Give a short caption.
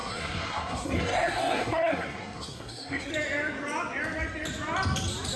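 Basketball being dribbled on a hardwood gym floor amid the shouting voices of players and spectators, echoing in the gymnasium.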